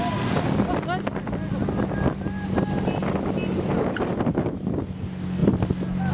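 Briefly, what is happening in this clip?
Car engines revving and tyres squealing as cars skid, over dense steady traffic noise.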